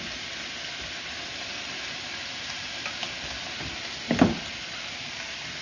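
Potatoes, carrots and beets sizzling faintly and steadily in a wok, with one short knock about four and a half seconds in.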